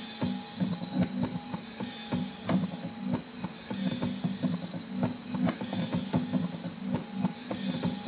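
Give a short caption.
Experimental improvised performance sound: dense, irregular clicking and clattering over a low drone, with steady high tones.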